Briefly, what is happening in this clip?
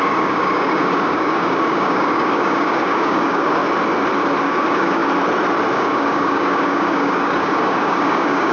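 Inside a Hong Kong MTR M-Train carriage running at speed through a tunnel: a steady, loud rumble of wheels on rail with a faint steady whine.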